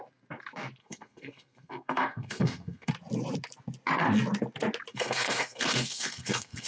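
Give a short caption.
Cardboard trading card box being handled and opened.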